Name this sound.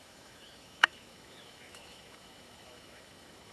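compound bow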